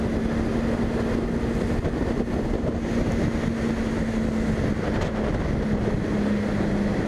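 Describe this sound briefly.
Motorcycle engine running at a steady cruise under heavy wind noise on the microphone.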